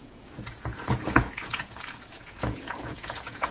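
Wooden spoon stirring a thick paste of melting cheese, flour and egg in a stainless steel pot, with faint wet squelching and a few irregular light knocks of the spoon against the pot.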